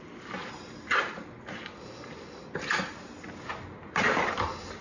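Black serving spoon tossing shredded cabbage and onion in a large plastic Tupperware bowl: a few rustling, scraping strokes, with a sharp knock about two and a half seconds in and a longer scrape just after.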